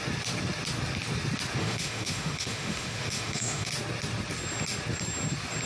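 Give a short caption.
Kitchen knife slicing a green chilli on a wooden chopping board.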